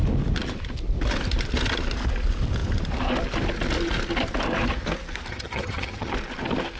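Mountain bike descending a dirt trail at speed: tyres crunching over dirt and stones and the bike rattling with a quick run of clicks and knocks over the bumps, with wind rumbling on the microphone.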